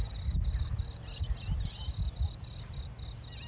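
A steady, fast-pulsing insect trill runs throughout, with a few short bird chirps about halfway through and near the end. Under it are irregular low, dull thuds and rumble.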